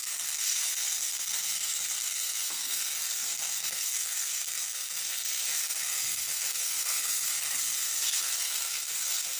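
Boiled chicken pieces sizzling hard in ghee over a high flame in a nonstick frying pan, a steady hiss, with the pieces turned now and then with metal tongs.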